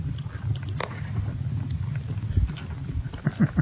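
Two horses walking on a dirt track: soft hoof steps and the low rumble of riding movement, with a few short vocal sounds near the end.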